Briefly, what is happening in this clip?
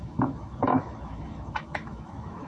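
Button mushroom caps handled and set down on a ceramic plate.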